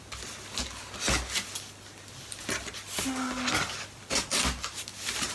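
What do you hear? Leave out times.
Scissors cutting through the packing tape and cardboard of a large parcel: irregular snips, scrapes and cardboard rustles.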